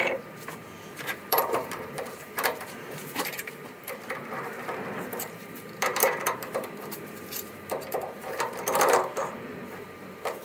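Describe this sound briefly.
Metal tools and parts handled by hand at a metal lathe: irregular light clicks, clinks and knocks, coming in quick clusters with short pauses between.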